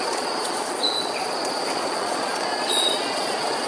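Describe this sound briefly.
Birds calling.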